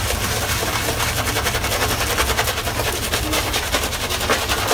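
Boar-bristle shaving brush face-lathering shaving soap: a fast, dense wet crackling of bristles scrubbing lather on the skin.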